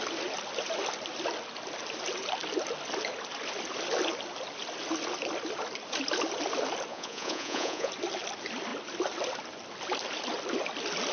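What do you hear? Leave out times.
Small lake waves lapping and splashing irregularly against the rocks and snowy shore.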